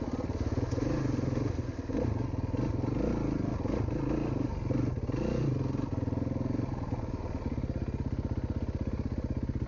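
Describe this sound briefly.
Single-cylinder four-stroke enduro dirt bike being ridden, its engine note rising and falling with the throttle.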